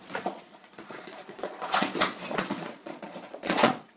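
Cardboard tearing, crumpling and scraping as an English Springer Spaniel rips at a keyboard box with his teeth and paws. It comes in irregular bursts, and the loudest rip is near the end.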